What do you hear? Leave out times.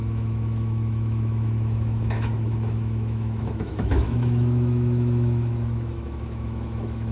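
McNeilus rear-loader garbage truck running steadily while its hydraulic packer blade compacts a load out of the hopper, with sharp clunks.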